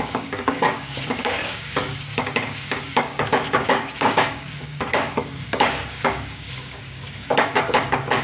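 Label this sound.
stirring spoon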